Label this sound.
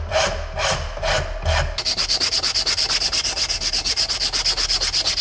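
file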